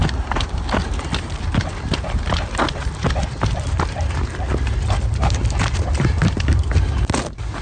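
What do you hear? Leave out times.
Running footfalls on a packed-dirt forest trail, a quick steady patter of thuds heard from a hand-held phone carried by the runner.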